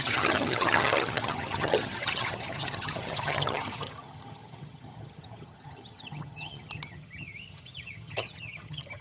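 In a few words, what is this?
kayak paddling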